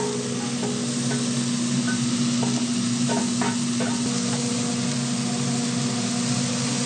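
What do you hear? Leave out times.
Food frying and sizzling steadily on a hot griddle, over a constant low hum, with a few sharp metal clicks.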